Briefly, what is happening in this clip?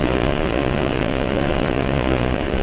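Yamaha NMAX scooter under way on the road: steady engine and wind noise from the moving bike.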